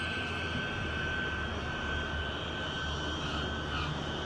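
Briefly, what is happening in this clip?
Airliner engines running steadily: a constant rush with a thin high whine that neither rises nor falls.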